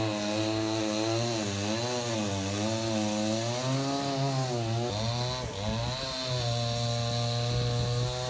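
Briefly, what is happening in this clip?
Two-stroke chainsaw cutting into the base of a tree trunk, its engine pitch rising and falling repeatedly as it works the cut.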